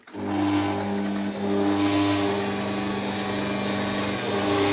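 Electric mixer whipping cream, switching on about a third of a second in and then running steadily at one speed.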